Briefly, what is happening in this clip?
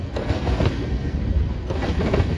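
Freight cars (tank cars and boxcars) of a passing mixed freight train rolling by close at hand. The wheels clickety-clack over the rail joints in a steady, regular rhythm under a continuous loud rumble.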